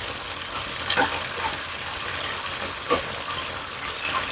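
Garlic and oyster-sauce sauce with cornstarch slurry sizzling and bubbling steadily in a small wok over a gas burner, with two short sharp clicks about two seconds apart.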